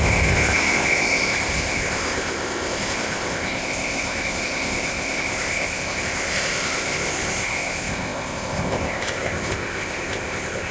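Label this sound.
vehicle horn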